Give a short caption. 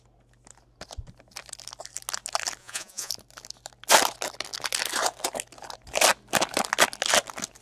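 Plastic wrap being torn and crinkled off a box of trading cards.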